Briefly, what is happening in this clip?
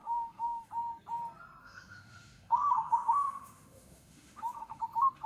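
Zebra doves (perkutut) singing in turn.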